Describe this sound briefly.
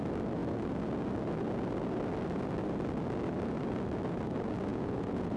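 Steady rushing noise of travel at speed over black ice: wind buffeting the microphone over the hiss and rumble of steel runners on the ice.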